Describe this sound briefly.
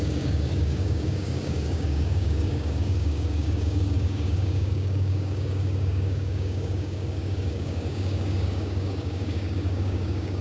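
Passenger train passing close by: the GE diesel-electric locomotive's engine gives a loud, steady low drone, while the coaches roll past on the rails with a hiss of wheel noise that swells at times.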